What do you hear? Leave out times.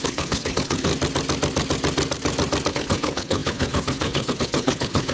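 Automatic flap disc making machine setting abrasive flaps into its round fixture one after another.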